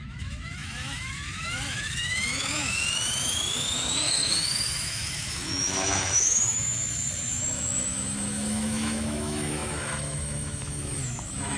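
Electric 450-size RC helicopter spooling up: the high whine of its brushless main and tail motors rises steadily for about five seconds, then holds as it flies, over a low rush of rotor wash. Near the end the whine wobbles up and down in pitch.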